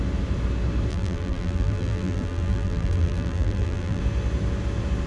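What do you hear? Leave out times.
Milltronics Partner 1G CNC vertical machining center running.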